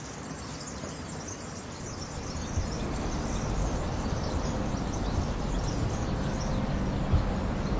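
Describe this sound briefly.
Outdoor ambient noise.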